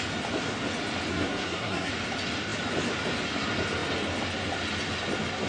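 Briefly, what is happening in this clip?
Diesel-hauled passenger train running past close by, with a steady rumble and clatter of wheels over the rails.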